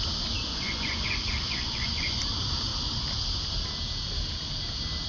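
Steady, high-pitched drone of insects calling outdoors, over a low rumble. About half a second in comes a quick run of short chirps.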